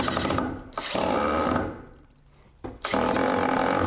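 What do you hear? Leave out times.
Cordless drill driving a decking screw down into a wooden 2x4. The motor runs in three bursts.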